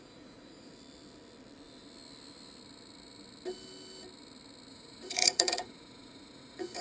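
Steady hum of a Monoprice MP Select Mini 3D printer running with its hot end heated. A few short clicks and brief buzzes come from the printer's control knob and mechanism as it is operated, the loudest cluster about five and a half seconds in.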